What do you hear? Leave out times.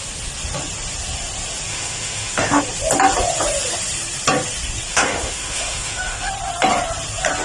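A spatula stirring and scraping fish pieces and chili paste in a wok, with a soft sizzle underneath.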